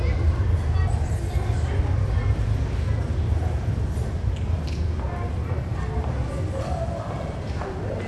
hamburg dammtor - bahnhof, eingangshalle / station, entry hall
station hamburg dammtor, entry hall, early evening, busy people